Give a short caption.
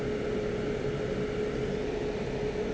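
Hot air rework station blowing steadily: an even rush of air with a constant hum. It is a long, low-heat pass to reflow dry solder paste into balls on a BGA reballing stencil.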